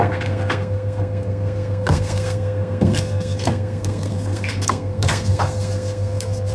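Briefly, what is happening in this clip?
Butcher's knife cutting lamb flank into spare ribs between the bones, with irregular clicks and taps of the blade on a plastic cutting board, over a steady hum.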